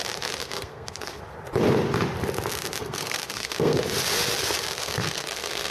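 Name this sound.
firework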